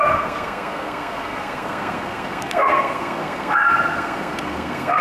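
A dog barking out of sight: five short barks, two close together at the start, then three more spaced about a second apart.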